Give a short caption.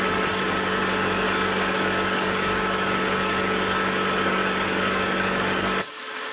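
Milling machine running with a spiral end mill cutting a helical thread groove into a silver-steel gear-hob blank. It is a steady machine whine with a high, even tone.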